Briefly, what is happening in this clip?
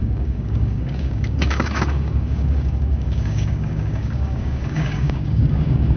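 Wire shopping cart being pushed over a hard store floor: a steady low rolling rumble with light rattles.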